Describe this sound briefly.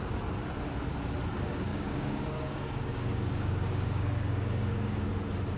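Street traffic.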